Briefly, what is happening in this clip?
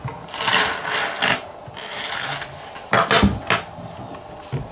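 Plastic K'nex pieces clicking and scraping against a wooden tabletop as they are handled and set down. Scattered short clicks and brief slides.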